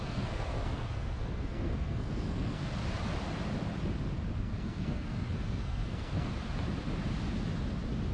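Strong wind buffeting the microphone over waves breaking steadily on a lake shore.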